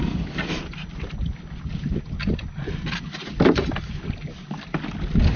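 Wind buffeting the microphone aboard a small fishing boat, a rough low rumble, with irregular knocks from gear being handled in the boat.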